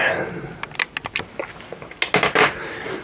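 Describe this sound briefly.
Light clicks and taps of hand tools being handled on a cutting mat, as a hobby knife is picked up. They come in small clusters.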